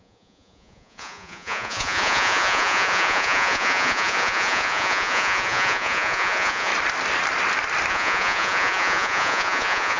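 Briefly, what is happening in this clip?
Concert audience applauding.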